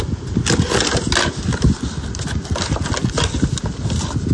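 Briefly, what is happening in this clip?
Cardboard box flaps and a white paper packing sheet rustling and crinkling as a package is unpacked, with a few sharper crackles, over a low, irregular rumble.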